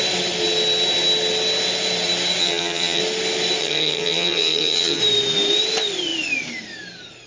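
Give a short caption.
Bissell CleanView Swivel Pet upright bagless vacuum cleaner switched on, its motor rising quickly to a steady high whine as it runs over carpet.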